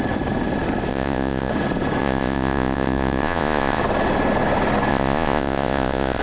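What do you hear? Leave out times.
Helicopter in flight heard from inside its open-sided cabin: a loud, steady rush of rotor, engine and wind noise with thin high whines running through it.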